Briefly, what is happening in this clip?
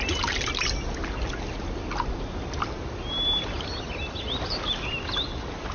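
River water lapping and splashing at the edge of stone steps.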